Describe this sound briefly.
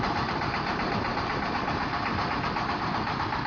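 Diesel engine of a four-wheeled boom lift running steadily while the articulated boom raises the work basket.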